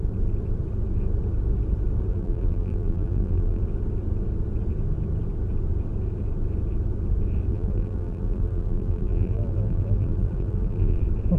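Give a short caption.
Steady low rumble of a car driving on the road.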